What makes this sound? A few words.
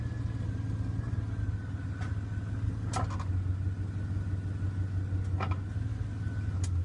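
truck engine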